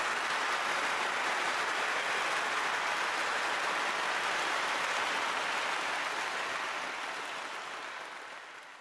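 Audience applauding steadily, the clapping fading away over the last couple of seconds.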